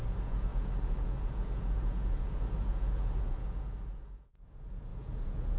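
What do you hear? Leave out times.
Kia Optima SW estate with a 1.7-litre four-cylinder turbodiesel, driving and heard from inside the cabin: a steady low rumble of engine and road noise.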